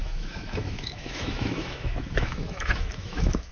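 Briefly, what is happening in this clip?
Irregular knocks, clicks and rustling of people moving about and settling in the cabin of a small turboprop aircraft whose engine is not yet running, over a low rumble.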